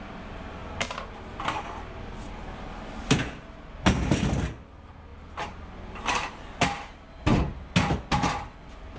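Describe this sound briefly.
Irregular knocks and clatter of load securing gear being handled on a trailer bed: plastic strap corner protectors picked up and stacked, and load straps pulled about.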